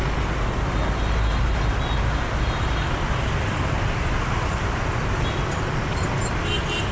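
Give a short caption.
Rush-hour road traffic: a steady din of many motorbike engines.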